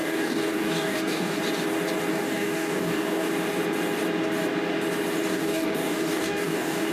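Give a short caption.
Paint booth exhaust fan running steadily, with only one of its two fans on: a constant noisy drone with a low hum. A paint spray gun hisses briefly at times over it.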